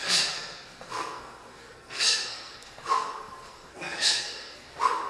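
Sharp, forceful breaths blown out in time with kettlebell high pulls, about one every two seconds. Each is followed, under a second later, by a shorter, softer breath sound.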